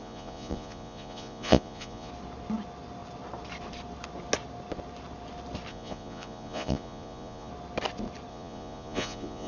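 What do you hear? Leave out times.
Scattered clicks and light knocks of a metal dough scoop against a steel mixing bowl and a baking tray as biscuit dough is scooped and dropped.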